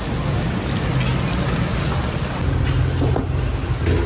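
Samosas deep-frying in a wok of hot oil: a steady sizzle over a low rumble, with a few clicks and a sharp knock near the end.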